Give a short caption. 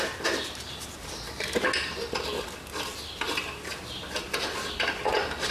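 Stamped sheet-metal exhaust manifold heat shield clinking and rattling as it is handled and fitted onto the manifold: a series of light metallic knocks and scrapes.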